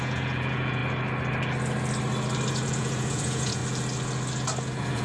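Fishing boat's engine running with a steady, even drone. From about one and a half seconds in, battered fish crackles and sizzles as it deep-fries in hot oil in a kadai.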